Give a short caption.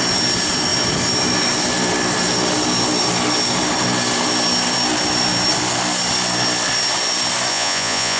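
Engine of a turbine-converted de Havilland Otter floatplane running at low taxi power, its propeller turning and the turbine giving a steady high whine.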